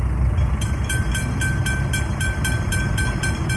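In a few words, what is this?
crossing bell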